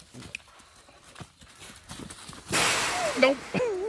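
Goats being led on a leash at a pasture gate: light scattered steps and shuffling, then about three seconds in a sudden loud rush of noise lasting about half a second.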